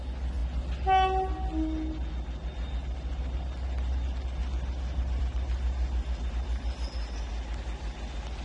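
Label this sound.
train horn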